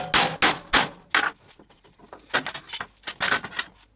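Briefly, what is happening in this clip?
Stainless steel tubes clinking and clanking on a steel welding table as they are handled and fitted.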